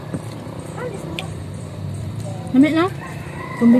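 A rooster crowing once about three seconds in: a steeply rising start, then a thinner held note.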